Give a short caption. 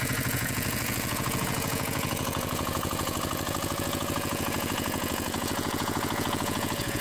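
Tractor engine idling with an even, steady chug.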